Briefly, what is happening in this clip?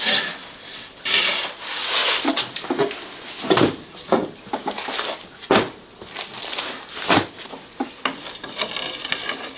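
Kitchen work during bread-making: an irregular clatter of utensils and dishes knocking and scraping.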